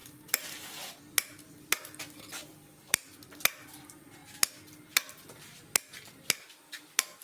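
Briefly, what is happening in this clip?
Electric hand planer winding down.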